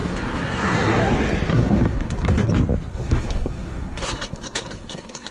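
Rustling followed by a run of sharp metallic clicks and clinks as wire is cut and handled with pliers, over a low steady rumble.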